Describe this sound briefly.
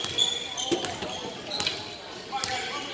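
Basketball being dribbled and bouncing on a gym's hardwood floor, repeated knocks, mixed with indistinct voices of players and spectators echoing in the hall.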